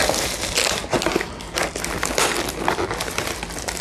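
Clear plastic wrap crinkling and crackling as hands pull at it inside a cardboard box, in a series of short crackles with a louder burst about a second in.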